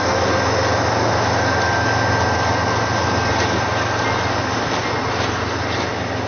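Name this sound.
passenger train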